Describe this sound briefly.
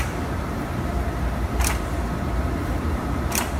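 Allen Pack shrink-sleeve labeling machine running.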